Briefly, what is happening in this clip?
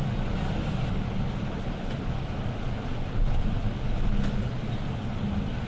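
Setra S415 LE business bus driving, heard from inside the passenger cabin.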